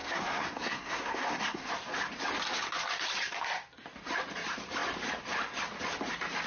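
Clear plastic wrap crinkling and rustling around a rolled diamond painting canvas as hands grip and twist it, with a brief lull about three and a half seconds in.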